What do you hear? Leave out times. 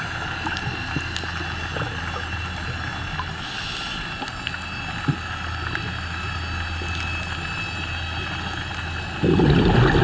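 Scuba diver breathing underwater through a regulator.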